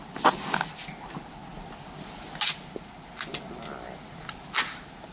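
Aluminium beer can being handled in a koozie: a brief rustle at the start, then a few scattered sharp clicks and taps as a finger works at the pull tab, the loudest about four and a half seconds in.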